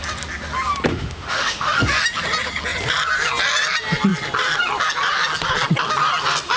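A flock of domestic geese honking together, the calls overlapping and growing denser about a second in. The birds are calling at the arrival of food, which the farmer reads as them knowing the produce is here.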